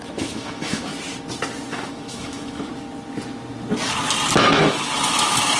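A wooden board lifted off an elevated toy-train track: light wooden knocks and clicks, then a louder clatter about four seconds in.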